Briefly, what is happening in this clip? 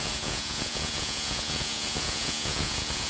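Pneumatic rivet gun hammering a red-hot steel rivet into a Jeep frame.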